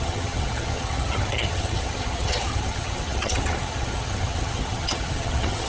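A few faint, sharp metal clicks, about four, spaced a second or so apart, from a lathe's four-jaw chuck being adjusted with its chuck key and turned by hand while the workpiece is centred. A steady low hum runs underneath.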